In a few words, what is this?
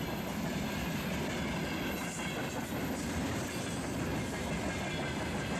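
freight train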